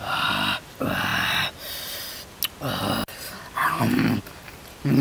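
A person eating noisily: wet chewing and lip-smacking mixed with low 'mm' sounds, in a string of short bursts about a second apart.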